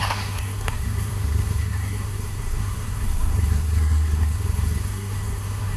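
Steady low electrical hum of background noise, with a few faint clicks in the first second.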